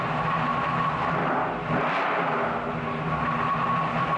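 V8 engine running on an engine dyno through open headers. Its revs climb briefly about one and a half to two seconds in, then settle back to a steady run.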